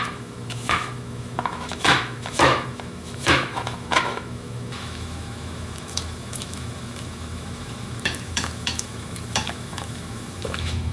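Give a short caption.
Kitchen work: scattered clinks and knocks of utensils and dishes.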